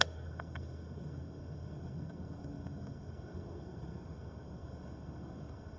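Two short clicks right at the start, the second a little louder, from the shouldered pump shotgun being handled. After them, a quiet pause with a low steady background rumble.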